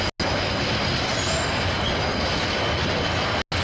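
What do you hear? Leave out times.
Freight train wagons rolling steadily past, a continuous noise of wheels on rail, picked up by a security camera microphone.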